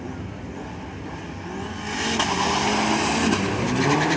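Two drag-racing cars, a turbocharged Ford Festiva and a Chevrolet Cobalt, running at the start line, then launching at full throttle about two seconds in. The sound turns suddenly loud and the engine notes rise in pitch as they accelerate away down the strip.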